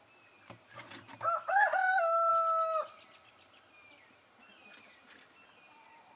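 A rooster crows once, starting about one and a half seconds in: a few short rising notes, then a long held note of about a second and a half that cuts off. Faint chirps of small birds come before and after it.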